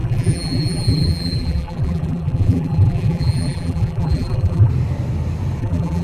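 Street traffic with motorcycle and tricycle engines running, a steady low rumble. A thin, high squeal sounds briefly twice.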